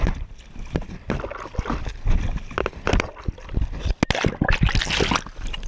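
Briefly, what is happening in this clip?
Kayak paddling on a lake: the paddle dipping and splashing in the water, with many sharp knocks and clicks and wind rumble on the microphone.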